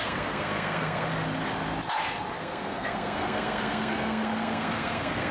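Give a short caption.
Large tour buses' diesel engines running as they pull up and pass on a hill road, a steady low engine note under road and tyre noise.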